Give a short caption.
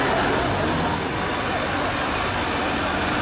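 Engines of several off-road 4x4 vehicles running steadily, with people's voices over them.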